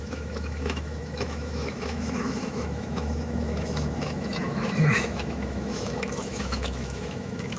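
A person chewing a bite of fried cod fish sandwich, with faint soft mouth sounds and one brief, slightly louder low sound a little past halfway. A low steady hum runs underneath.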